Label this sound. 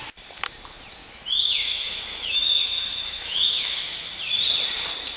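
bird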